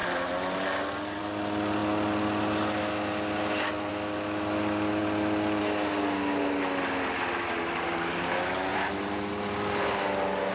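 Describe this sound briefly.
Tractor engine running under load, powering a silage baler and bale wrapper; its note keeps sagging and recovering as the machine takes feed.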